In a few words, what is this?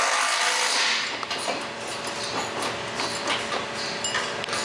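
power tool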